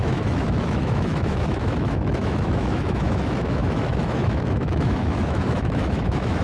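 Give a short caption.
Steady, loud wind buffeting the microphone, an even rushing noise with no breaks.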